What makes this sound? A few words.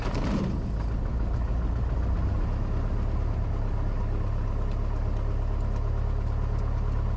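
aircraft engine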